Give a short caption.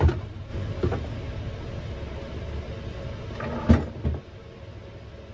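Hard knocks of a boxed disc sander being handled and set down on a wooden workbench.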